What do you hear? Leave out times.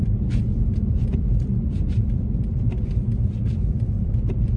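Car cabin road noise while driving on snowy, slushy city streets.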